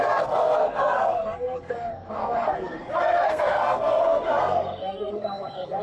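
A crowd shouting together in two loud bursts, one at the start and another about three seconds in, with quieter voices in between.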